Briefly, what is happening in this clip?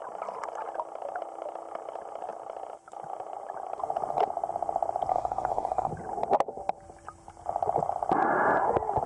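Muffled underwater sound picked up by a camera below the lake surface.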